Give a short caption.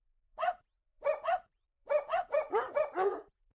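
A small dog barking: quick runs of short, high-pitched yaps in groups of two to six, with brief silences between the groups.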